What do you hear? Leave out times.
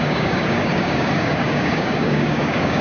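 Sonalika combine harvester running, its engine and belt-driven mechanisms giving a loud, steady mechanical noise heard close up at the machinery.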